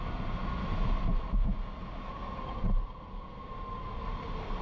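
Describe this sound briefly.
Electric go-kart running.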